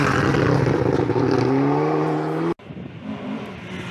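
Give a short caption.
Rally cars, among them a Subaru Impreza and a Peugeot 206, passing fast on a gravel stage in four short clips cut together. The engines rev up and drop through gear changes over the hiss of tyres on gravel, and each pass cuts off abruptly.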